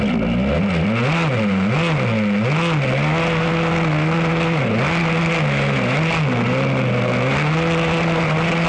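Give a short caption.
Vintage rear-engine racing kart's engine, heard onboard at racing speed and very loud.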